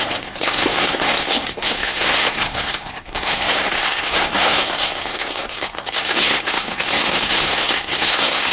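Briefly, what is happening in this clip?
Plastic poly mailer bag crinkling and rustling as it is opened by hand and the plastic-wrapped item inside is pulled out.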